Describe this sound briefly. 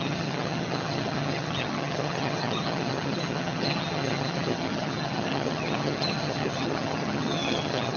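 Outdoor ambience: scattered short bird chirps, some sliding down in pitch, over a steady low hum and hiss.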